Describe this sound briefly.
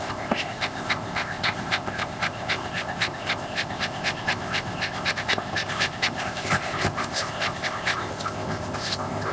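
A husky and a large black shaggy dog play-fighting, panting hard in quick rhythmic breaths, with scattered sharper noises.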